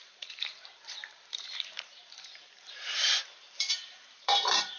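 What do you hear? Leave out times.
Radish strips being mixed and squeezed by hand into a wet spiced pickle in a small steel bowl: short wet squelching rustles with scattered clinks and taps of fingers against the metal bowl.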